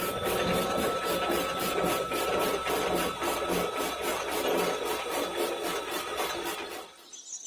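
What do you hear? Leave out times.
A toy-sized DIY chaff cutter, driven by a small DC motor through a string belt, chopping grass blades.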